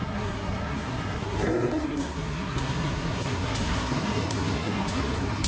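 A KAI diesel-electric locomotive and its passenger cars rolling past along the platform: a steady rumble with repeated sharp clicks from the wheels on the rails. A short horn blast sounds about two seconds in.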